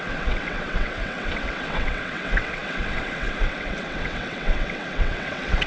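Beach ambience of ocean surf and wind on a small action-camera microphone: a steady rushing hiss, with soft low thumps about every half second.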